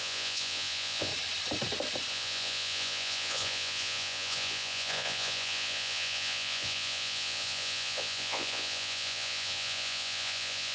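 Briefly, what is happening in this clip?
Chicken breast strips sizzling steadily in a hot frying pan as they are sealed.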